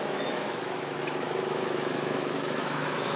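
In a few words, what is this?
motor vehicle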